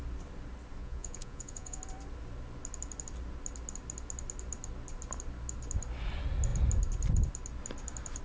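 Light clicking at a computer comes in quick, evenly spaced runs with short gaps between them. A dull low bump comes about seven seconds in.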